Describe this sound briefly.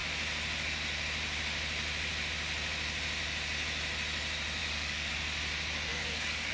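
Large band sawmill running steadily as its blade rips a thick trembesi (rain tree) slab fed on the carriage.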